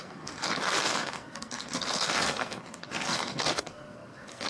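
Crinkly plastic bag packaging being crinkled in short bursts about once a second.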